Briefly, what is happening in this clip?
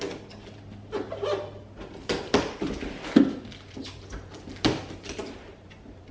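A knife cutting the packing tape along the top of a tall cardboard box: a run of irregular scrapes and rips.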